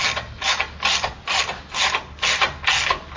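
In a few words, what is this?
ratchet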